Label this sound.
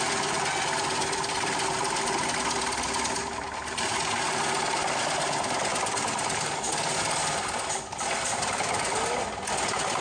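herb slicer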